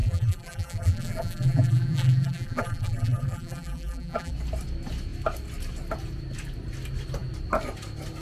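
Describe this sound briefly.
Stone pestle grinding and rubbing against a wide stone mortar (cobek and ulekan) as tomatoes are crushed into a thick sauce.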